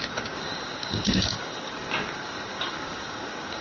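Computer keyboard typing, faint: a few scattered keystrokes, with a louder cluster of key clicks a little over a second in.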